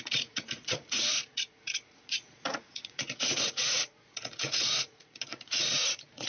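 Cordless power driver spinning out the cover bolts of a Polaris RZR Turbo primary clutch in several short bursts, with small metal clicks and clinks of bolts and parts being handled between them.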